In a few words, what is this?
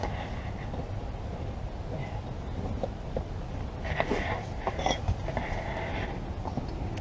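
bricks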